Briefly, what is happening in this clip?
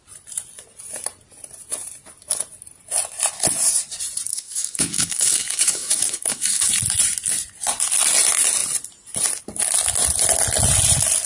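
Clear plastic shrink-wrap being torn open and peeled off a mediabook case.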